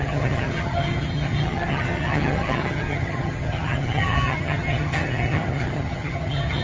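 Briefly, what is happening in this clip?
A heavy vehicle engine running steadily under a crowd of people talking.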